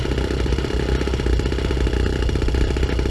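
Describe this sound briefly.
O.S. FS-20 four-stroke glow engine running without a muffler at a low idle of about 3,000 rpm, turning a 9x5 propeller.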